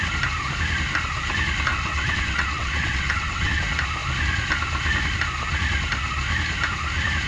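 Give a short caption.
Wooden spinning wheel running as wool is spun: the flyer and bobbin whir steadily.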